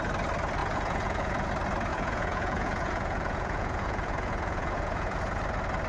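Farm tractor's diesel engine running at a steady speed, with a rattly, even note.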